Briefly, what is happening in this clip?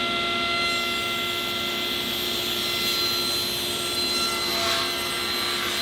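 Cabinet table saw running with a steady whine while it cuts pine door panels to size.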